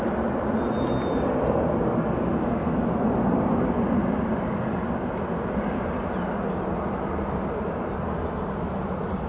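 Turboprop airliner, a Dornier 328 with its two turboprop engines, running as a steady noise that swells slightly about three seconds in and then eases.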